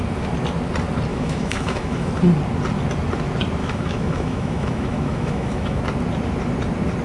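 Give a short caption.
Close chewing and biting of a seaweed-wrapped rice roll filled with flying fish roe and pickled radish.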